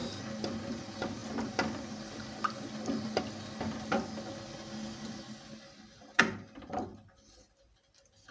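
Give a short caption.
A wooden spatula stirring and scraping in an aluminium saucepan of heating milk, butter and sugar, with irregular taps and clicks against the pan. Stirring goes on without stopping so the clumped sugar dissolves.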